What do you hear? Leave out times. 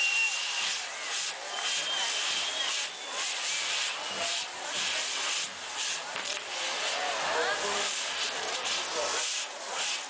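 Castillo fireworks tower burning: a dense, steady crackle and hiss of spinning fireworks.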